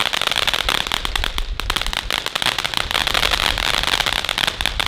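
Ground-level firework spraying white sparks, giving a steady hiss with a dense run of rapid small crackles.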